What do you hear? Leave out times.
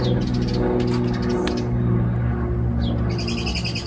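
Songbirds chirping.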